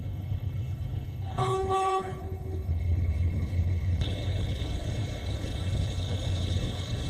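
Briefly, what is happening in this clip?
State Railway of Thailand diesel locomotives and their trains passing close by, in several cut-together clips: engines running with a steady low rumble and carriages rolling past on the rails.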